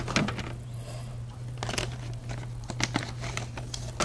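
Plastic mystery-pack bag of a Mega Bloks Halo figure crinkling and crackling in the hands as it is worked open, in irregular crackles with a few louder ones.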